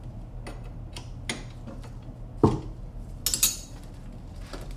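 Metal wrenches clinking and tapping on a power steering hard-line fitting as it is held and loosened: a handful of separate sharp metallic clinks, the loudest around the middle.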